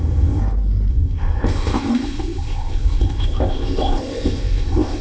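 Metal fork stirring red jelly liquid in a glass bowl: the tines clink and scrape against the glass in short irregular strokes, starting about one and a half seconds in, over a steady low hum.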